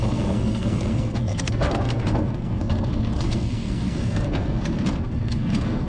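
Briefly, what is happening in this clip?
Steady low rumble of wind on the microphone and knobby bike tyres rolling over a dirt forest trail while riding.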